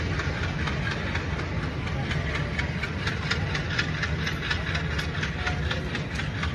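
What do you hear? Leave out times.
Passenger train moving through a station, heard from its open doorway: a steady low rumble of the running coaches.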